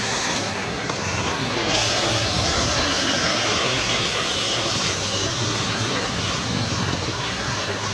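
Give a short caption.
City street traffic: motor vehicles passing on the road.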